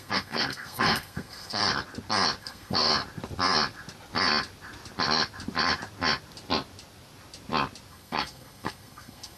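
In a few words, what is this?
squeaky toy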